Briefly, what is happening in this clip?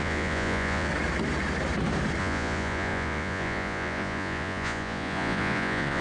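Street traffic: a car drives past close by.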